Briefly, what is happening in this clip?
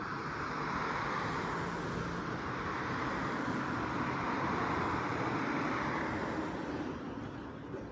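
Cars passing on a street.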